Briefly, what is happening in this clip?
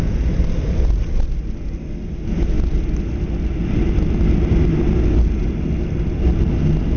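Boeing 737-800 cabin noise on the ground.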